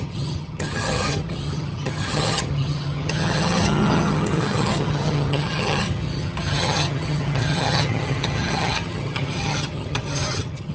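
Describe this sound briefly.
An 800-grit whetstone on a guided-rod knife sharpener being stroked along the edge of a clamped folding knife blade.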